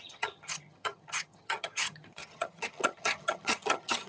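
Quarter-inch-drive ratchet with a 7 mm socket clicking in short strokes as it tightens a hose clamp at the turbocharger inlet, a few clicks a second, quickening in the second half.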